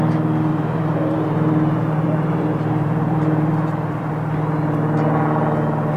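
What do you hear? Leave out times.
Propellers and motors of a four-rotor tilt-motor model airplane buzzing in flight: a steady multi-tone drone that wavers slightly in loudness.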